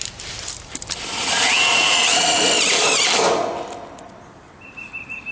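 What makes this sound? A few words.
cordless drill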